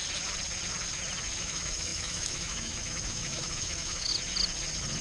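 Steady high-pitched chorus of crickets and other insects, with two short high chirps about four seconds in.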